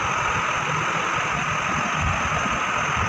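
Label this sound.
machine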